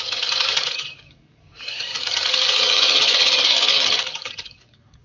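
Usha sewing machine driven by a newly fitted electric motor, run twice from the foot controller as a test: a short run of about a second and a half, then a longer run of about three seconds, the mechanism clattering rapidly at speed.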